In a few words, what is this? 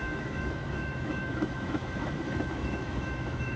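train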